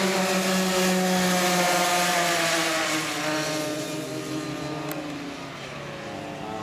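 Go-kart engines running at high revs as two karts race past. Their buzz is steady at first, then from about two seconds in it slowly drops in pitch and fades as the karts pull away.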